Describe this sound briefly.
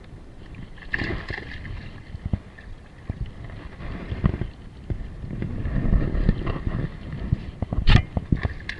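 Water splashing and sloshing against a float tube as a hooked fish is landed by hand.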